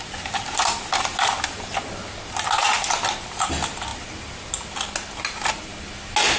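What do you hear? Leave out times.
A hard plastic toy being turned over and handled: irregular clicks, taps and plastic rubbing.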